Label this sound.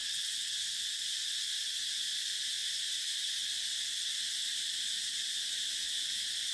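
insects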